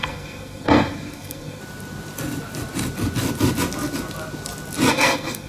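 Chef's knife cutting raw beef on a wooden cutting board: one sharp knock of the blade on the board about half a second in, then softer taps and scrapes of cutting, with a longer scraping rasp near the end.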